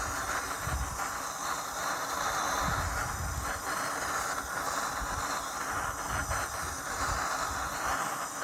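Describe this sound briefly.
MAP gas plumbing torch burning with a steady hiss.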